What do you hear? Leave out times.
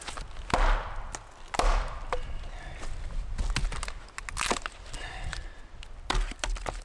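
Firewood being split on a wooden chopping block: a run of sharp, irregular chopping strikes with wood cracking apart.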